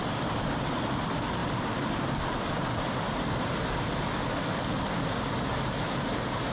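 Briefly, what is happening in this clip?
Steady rush of water from a rocky stream tumbling over small cascades.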